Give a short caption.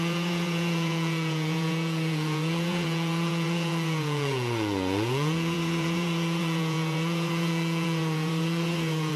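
Stihl MS 440 two-stroke chainsaw running at high speed in an Alaskan chainsaw mill, ripping a southern yellow pine log.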